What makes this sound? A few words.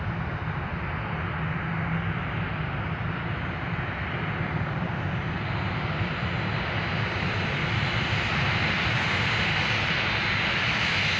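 jet airliner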